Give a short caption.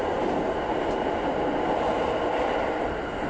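683-series electric limited express train running at speed, heard from inside the car: a steady rumble of wheels on rail that swells and eases. A few faint clicks are heard.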